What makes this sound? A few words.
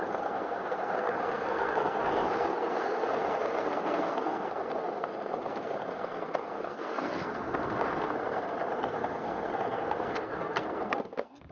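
skateboard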